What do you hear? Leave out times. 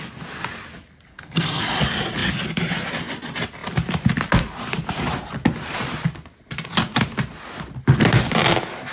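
Cardboard shipping box being opened by hand: packing tape torn and pulled off, cardboard flaps scraping and rustling, with clicks and knocks from handling.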